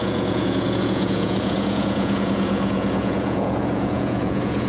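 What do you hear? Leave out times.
Diesel engine of a converted beet-harvester silage push machine running at a steady pitch as it pushes chopped maize up the silage clamp.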